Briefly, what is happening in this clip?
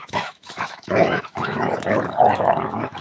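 Two dogs wrestling, growling and barking in loud, irregular bursts with short pauses. The noise sounds scary, as if the dogs are fighting.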